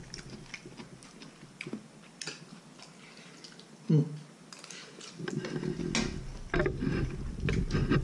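Metal spoons clinking now and then against plates and bowls, with chewing during a meal. About halfway there is one short vocal sound, and low voices murmur through the last few seconds.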